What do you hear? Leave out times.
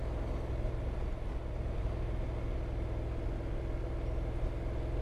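Honda NC750X motorcycle's parallel-twin engine running at a steady cruise, heard under a strong, even low rumble of wind and road noise.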